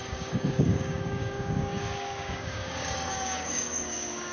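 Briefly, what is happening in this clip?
CopterX 500 electric RC helicopter flying overhead: a steady whine from its motor and rotor that rises and falls in pitch as it manoeuvres.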